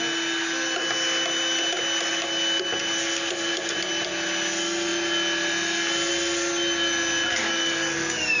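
Canister vacuum cleaner running steadily, then winding down near the end, its motor whine falling in pitch as it spins down.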